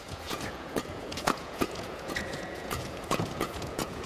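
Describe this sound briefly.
Badminton doubles rally: rackets striking the shuttlecock in a quick, uneven string of sharp hits, with a couple of short squeaks of shoes on the court.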